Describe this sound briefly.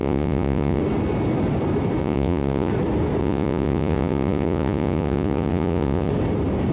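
Steady cabin noise of an Airbus A320 in flight, heard from a window seat beside the engine.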